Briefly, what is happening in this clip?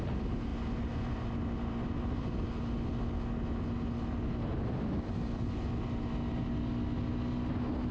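Honda CB 250F Twister single-cylinder engine running under way, with wind rushing over the microphone. The engine note holds steady.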